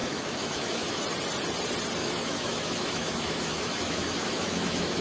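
Steady rushing noise of water pouring through an irrigation sluice gate. A low engine hum joins near the end.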